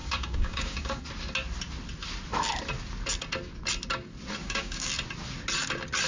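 Ratchet wrench with an extension working the bolts of a motorcycle's exhaust pipes, making irregular metallic clicks and clinks several times a second as the stock pipes are loosened.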